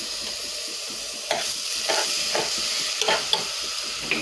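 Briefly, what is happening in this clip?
Rice sizzling as it goes into the hot pot to be fried for pulao.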